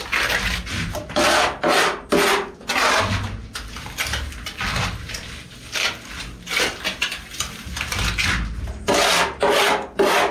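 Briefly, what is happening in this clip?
Steel trowel scraping and rubbing through wet cement plaster: mortar scooped off a board and spread across a concrete ceiling in irregular rasping strokes, some short and some longer.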